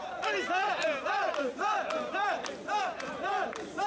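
Mikoshi bearers chanting together: a group of men shouting short calls in unison in a quick, steady rhythm, a little over two calls a second, with a few sharp clicks among them.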